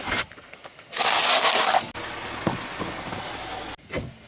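Car tyre rolling over flattened plastic dessert cups on asphalt: a brief crackle at the start, then, after a short pause, about a second of loud, even rolling noise, followed by quieter tyre noise with a few clicks.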